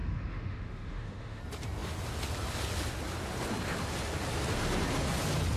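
Wind gusting, with a sharp whoosh at the start and a string of short wavering tones, then a rushing noise that builds steadily and is loudest near the end: a sound-designed swell leading into a cut in a film trailer.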